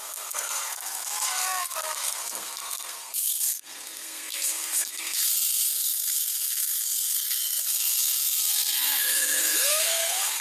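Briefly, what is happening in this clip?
Electric miter saw and benchtop table saw running and cutting wooden boards, a hissing, high-pitched cutting noise heard as a string of short clips that switch abruptly from one cut to the next.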